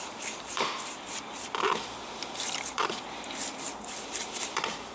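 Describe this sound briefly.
A brush wet with kerosene scrubbing a spark plug: rapid, uneven scratchy strokes, with a few sharper knocks.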